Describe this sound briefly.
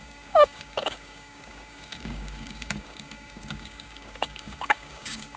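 Control knobs of a 1960s Panasonic transistor radio being pushed and twisted onto their shafts by hand. Short squeaks and clicks come in a few small clusters.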